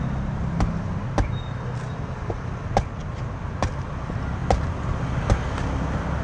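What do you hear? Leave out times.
Steady low rumble of street traffic.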